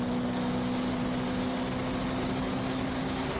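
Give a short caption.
A 1966 Chevy Biscayne's 396 big-block V8 heard from inside the cabin, rumbling low.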